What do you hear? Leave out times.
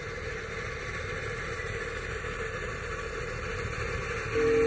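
Miniature steam locomotive hauling a passenger train, approaching with its running noise growing steadily louder.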